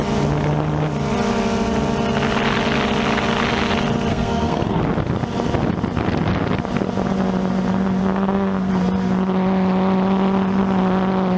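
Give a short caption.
DJI Phantom 2 quadcopter's motors and propellers humming in flight, with wind on the microphone.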